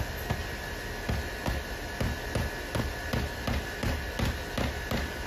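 Hammer striking on an asphalt-shingle roof at the ridge, quick even blows about three a second, faint at first and clearer after about a second and a half.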